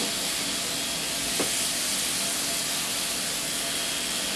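Electric dog-grooming clippers running steadily, a hissing buzz as the blade is worked through a cocker spaniel's coat to blend it.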